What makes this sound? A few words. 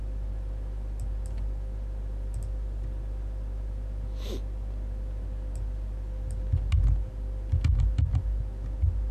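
computer mouse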